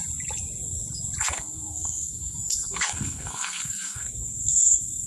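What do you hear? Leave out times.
Insects chirring steadily at a high pitch.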